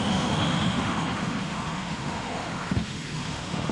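Aircraft crashing and breaking up on the ground: a dense, steady rush of engine and wreckage noise, with a faint high whine in the first second and two sharp knocks near the end.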